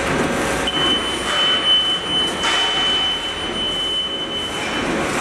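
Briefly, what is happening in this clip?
A high-speed heat-sealing and cutting bag-making machine running, a steady rhythmic mechanical clatter from its sealing and cross-cutting stations and outfeed conveyor.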